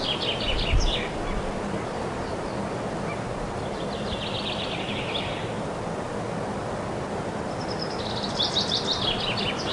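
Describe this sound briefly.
A songbird singing in the open.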